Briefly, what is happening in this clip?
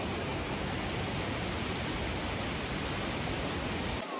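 Steady, loud rush of a large waterfall: an even noise of falling water with no break.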